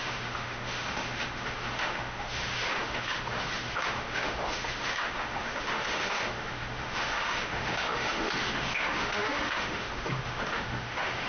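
Paper handling at a lectern: pages rustling and being turned, with irregular short crackles and soft knocks throughout.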